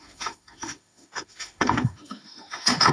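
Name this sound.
wrench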